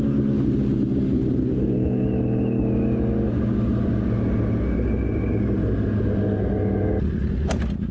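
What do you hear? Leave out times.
Kawasaki ZX-10R sport bike's inline-four engine, heard from the bike, with the revs falling steadily as it slows down.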